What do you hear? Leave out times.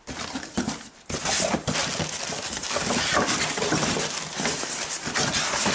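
Plastic bubble wrap and styrofoam packing rustling and crackling as a hand digs through a cardboard box.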